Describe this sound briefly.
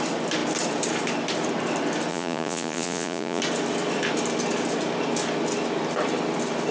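Electrical tape being pulled off the roll and wrapped around a soldered wire splice: faint scattered crackles and ticks.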